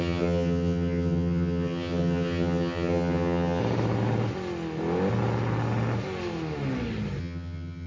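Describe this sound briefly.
Car engine revving hard as the car drifts in circles, its pitch sweeping up and down again and again and held steady at high revs for stretches.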